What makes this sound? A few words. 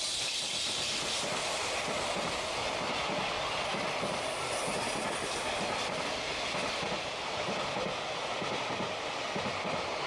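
freight train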